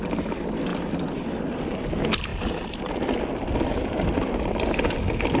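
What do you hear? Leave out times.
Mountain bike rolling along a dirt singletrack: a steady noisy rush of tyres on dirt and air over the microphone, with a few sharp clicks of the bike rattling.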